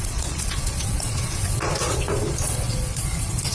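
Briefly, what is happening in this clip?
Hot oil sizzling with scattered crackles as oat-coated banana balls deep-fry.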